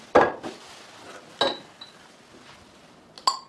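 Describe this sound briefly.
Glass beer bottles being set down one after another: four sharp clinks with a short glassy ring.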